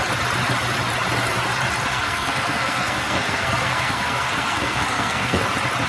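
Steady bubbling of a pot of salmon-head sinigang broth at a simmer, with a wooden spoon stirring through the broth and vegetables, over a constant low hum.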